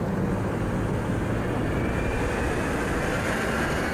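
Engine rumble of a passing vehicle, growing louder towards the end.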